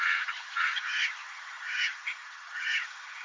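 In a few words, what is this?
waterfowl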